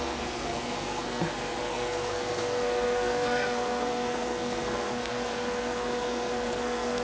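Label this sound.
electric motor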